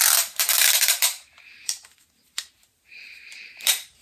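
Spring-loaded retractable body tape measure clicking and rattling as the tape is released and pulled out: a dense run of rapid clicks for about a second and a half, a few single clicks, then a short rasp and a sharp click near the end.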